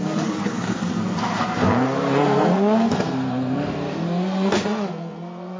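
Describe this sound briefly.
Rally car engine revving hard through the gears, its pitch climbing and dipping with each shift.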